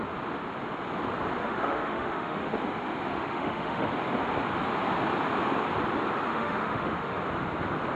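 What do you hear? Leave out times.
Waves breaking and washing up a sand beach in a steady rush.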